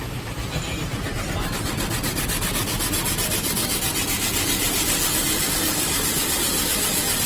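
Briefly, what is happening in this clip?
Automatic car wash working over a car, heard from inside the cabin: a dense, steady rush of water spray and wash brushes rubbing on the body and glass.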